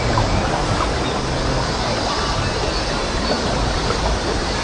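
Steady rush of flowing water, a river or stream, with no distinct events.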